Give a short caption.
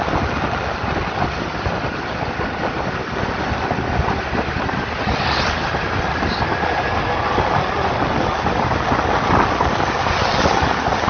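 Steady rushing noise of a moving scooter: wind buffeting the microphone over the engine and tyre noise on a wet road.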